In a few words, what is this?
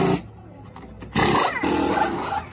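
impact wrench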